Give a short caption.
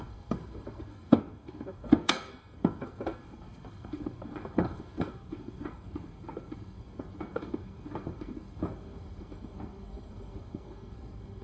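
Plastic inner door trim panel of a Kia Forte being angled and pushed onto the door: a run of irregular knocks, clicks and rattles of hard plastic, busiest over the first two-thirds and thinning out later.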